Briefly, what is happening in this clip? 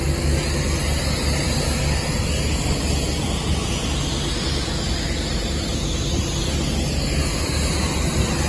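2007 JCB JS220LC 22-tonne excavator's diesel engine running steadily.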